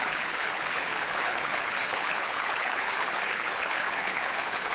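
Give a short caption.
An audience applauding steadily. The applause fades slightly.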